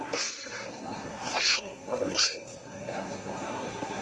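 Goats bleating: three short, wavering calls about a second apart, over the chatter of a crowd.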